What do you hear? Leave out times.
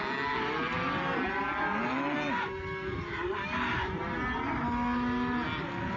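Black baldy and shorthorn cattle mooing almost without a break, several animals calling over one another.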